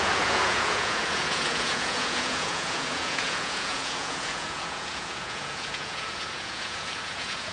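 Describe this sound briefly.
Steady rain hiss with street traffic on wet roads.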